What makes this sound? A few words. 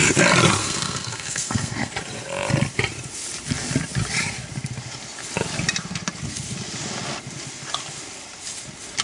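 leopard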